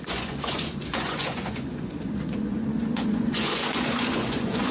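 Plastic trash-bag liner and packaging rustling and crinkling as gloved hands rummage through garbage in a bin, with a louder crinkle about three and a half seconds in.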